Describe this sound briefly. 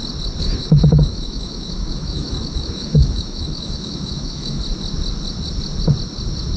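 Steady chorus of insects shrilling in a high, finely pulsing band.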